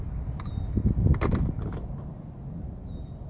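Steady low wind rumble on the microphone, with a cluster of knocks and thumps about halfway through, the loudest moment, as gear is handled on the skiff. A click about half a second in and a short high tone near the end also sound.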